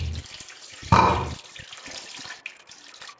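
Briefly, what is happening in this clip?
Kitchen tap running into a stainless steel sink while carrots are rinsed under it by hand.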